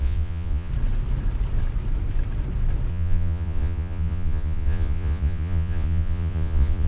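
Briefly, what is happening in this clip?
A car driving through rain on wet cobbled streets, heard from inside the cabin: a steady low rumble of tyres and engine.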